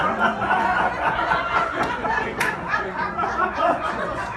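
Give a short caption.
A roomful of people laughing and chattering at once: many overlapping voices with no single speaker standing out.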